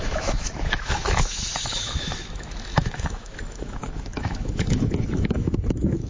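River water sloshing and splashing around a wading angler playing a hooked salmon on a bent fly rod, with wind rumbling on the microphone and scattered knocks and clicks.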